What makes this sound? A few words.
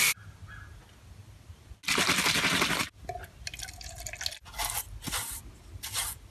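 hose and paintbrush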